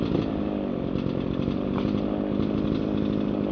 heiligenhaus, angerweg, motorsäge
motorsäge bei der beseitigung von sturmschäden im frühjahr 07
soundmap: nrw
project: social ambiences/ listen to the people - in & outdoor nearfield recordings